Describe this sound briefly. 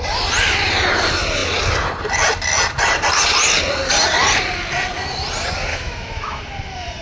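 Team Associated Rival MT10 RC monster truck's electric motor whining as it is driven, the pitch rising and falling with each burst of speed as it passes near and away several times.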